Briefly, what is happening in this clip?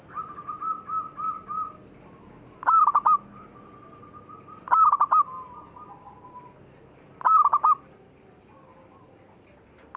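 Zebra doves cooing.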